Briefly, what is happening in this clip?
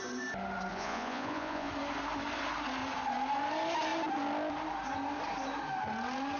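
Car engine at high revs.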